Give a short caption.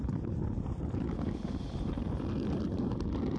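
Wind rushing in through an open bus window and buffeting the microphone, over the steady low rumble of the bus travelling at highway speed.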